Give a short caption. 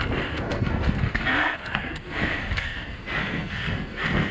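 On-board sound of a mountain bike descending a dirt trail at race speed. Wind buffets the microphone over the rumble of tyres on the dirt, with rattling and knocks as the bike hits bumps.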